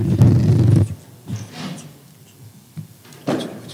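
A door being worked open and shut: a loud rumbling clatter for about the first second, a few softer knocks, then a sharp thud near the end.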